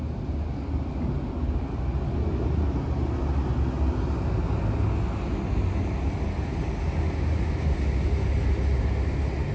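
Thames Clippers catamaran river bus running its engines as it pulls away from the pier: a steady low rumble that grows louder about two seconds in.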